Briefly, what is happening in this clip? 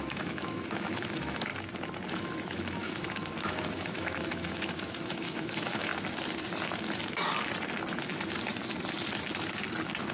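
Soy-and-sake braising liquid bubbling hard around sea bream head and bones in a pan, a steady crackling sizzle of popping bubbles. A few sharper clinks come from a metal ladle skimming off fat and scum.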